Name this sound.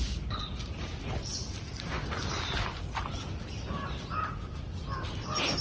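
animal call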